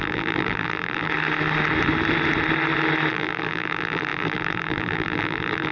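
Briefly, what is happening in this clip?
DJI Flame Wheel quadcopter's electric motors and propellers whirring steadily, heard from the camera mounted on the craft, with a steady hum under the whir.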